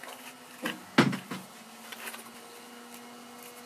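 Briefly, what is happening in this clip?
Shoemaker's bench handwork.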